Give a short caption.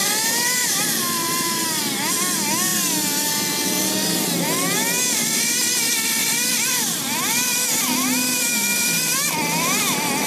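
Pole saw running as it cuts tree branches, its motor pitch wavering up and down under load.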